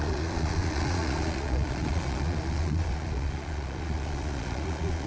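Wind rumbling on the microphone over the wash of sea surf breaking on rocks.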